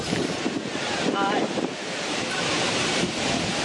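Wind rumbling on the microphone over the low chatter of a crowd standing close by, with a brief voice about one and a half seconds in.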